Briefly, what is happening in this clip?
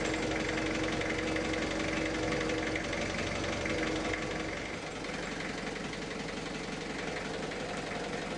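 Forklift engine running while lifting and moving the planer's infeed table on chains.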